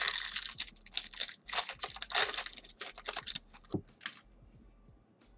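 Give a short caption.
Foil wrapper of a 2017 Bowman's Best baseball card pack being torn open and crumpled by hand.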